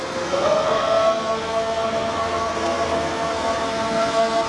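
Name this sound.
wailing tone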